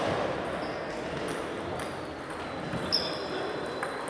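Table tennis balls clicking on bats and tables from several tables in play, over the murmur of a large hall. One sharper ball strike with a brief high ring stands out about three seconds in.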